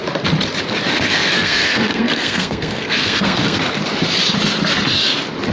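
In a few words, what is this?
plastic packaging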